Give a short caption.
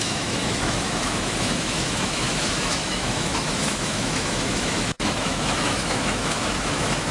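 Steady din of machinery on a motor stator production floor, a dense mechanical hiss and clatter.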